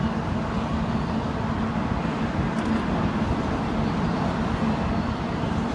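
Freight train of autorack cars rolling past, a steady rumble of steel wheels on rail with a low hum.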